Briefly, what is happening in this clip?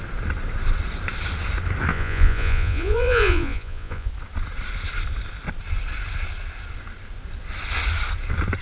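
Skis hissing and scraping over snow, swelling with each turn, under a heavy low rumble of wind on the camera's microphone at skiing speed.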